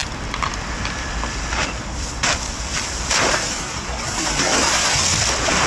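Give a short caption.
A wakeboard cutting across the water close to the microphone.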